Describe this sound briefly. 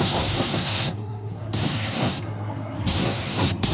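Air spray gun hissing in short bursts that start and stop many times as paint is sprayed.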